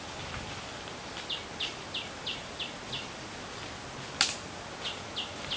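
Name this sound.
bird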